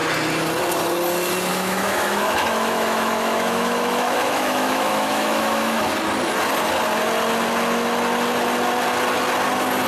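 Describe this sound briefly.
Tuned 550+ hp Volvo 850 T5-R's turbocharged five-cylinder engine under hard driving, heard from inside the cabin. Its note climbs and dips with throttle and gear changes over steady road and tyre noise.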